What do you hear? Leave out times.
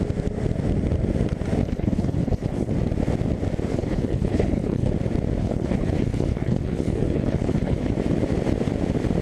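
Heavy wind rush on an outside-mounted camera microphone on a Porsche Cayman MkII at track speed, mixed with the car's flat-six engine running hard.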